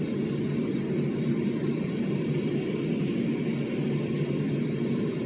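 A steady low mechanical hum with no change in level.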